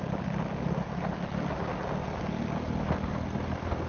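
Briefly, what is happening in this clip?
Motor scooter engines running as a pack of riders pulls away and rides down the street.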